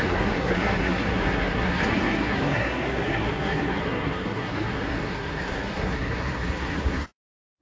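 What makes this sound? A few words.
train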